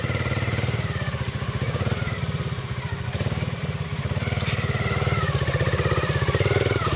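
Trials motorcycle's single-cylinder engine running at low revs, its pitch rising and falling as the throttle is worked through a rocky section. It gets a little louder in the second half.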